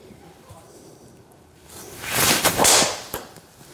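A driver swung at about 107 mph clubhead speed: a whoosh building for just under a second, then a sharp crack as the clubhead strikes the teed golf ball, about three seconds in.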